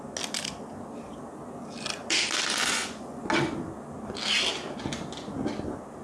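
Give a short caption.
Small hard plastic clicks and a short rattle from a compact multi-connector holder with snap-in USB-A, Lightning and Micro USB adapter tips as it is handled and turned over.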